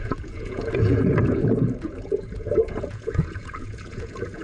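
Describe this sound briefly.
Muffled underwater water noise heard through a submerged camera: irregular bubbling and gurgling that swells and fades.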